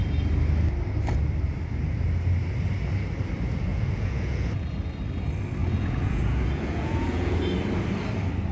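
Street traffic noise: motor vehicle engines running with a steady low rumble.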